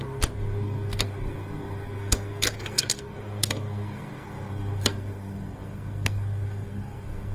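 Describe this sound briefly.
Two steel combination wrenches clinking against a locknut and each other as the nut on a motorcycle's rear brake linkage is tightened: a dozen or so irregular sharp metallic clicks over a steady low hum.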